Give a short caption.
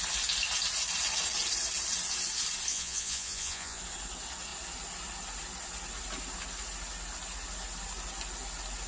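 Corned beef, diced potatoes and onions sizzling in a stainless steel frying pan.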